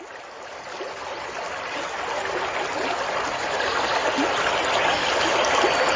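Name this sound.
stream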